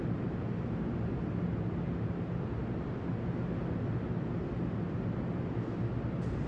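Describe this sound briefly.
Steady, unchanging low rumbling drone with a faint hum running through it: the background noise of an underground railway platform with a train standing on the next track.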